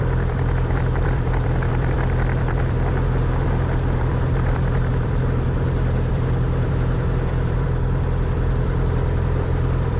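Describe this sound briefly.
Cessna 140 floatplane's 135 hp piston engine and propeller running at low power, heard from inside the cockpit.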